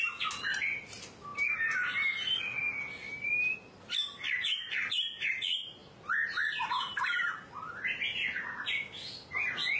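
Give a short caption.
White-rumped shama (murai batu, long-tailed Medan type) singing almost nonstop.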